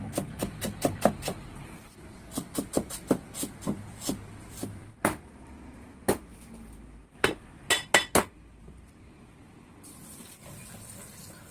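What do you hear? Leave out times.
Kitchen knife chopping ginger on a chopping board: irregular runs of sharp knocks.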